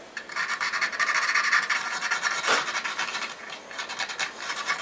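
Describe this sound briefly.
Hand-filing and sanding the edge of a wooden guitar body's f-hole: scratchy rubbing strokes of a small abrasive against the wood, coming in spells with short pauses. The work chamfers and rounds over the f-hole's sharp points.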